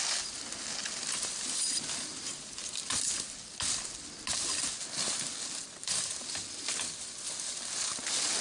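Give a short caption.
Heather stems and brush being cut and broken: sharp snaps and cracks at irregular intervals, among the rustle of branches and leaves pushed aside.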